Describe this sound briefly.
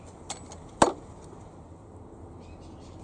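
Irregular metallic clinks and taps of a 24 mm deep socket and ratchet on the engine's oil pressure switch as the switch is loosened.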